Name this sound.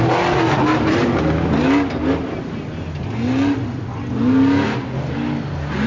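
buggy engine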